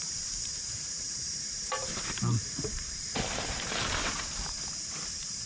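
Steady high-pitched drone of insects, with a click about one and a half seconds in and a short burst of rustling around the middle.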